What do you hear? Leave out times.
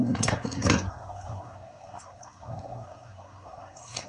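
Hands working with aluminium foil tape and a stencil on a workbench. Short rustles and crinkles come through.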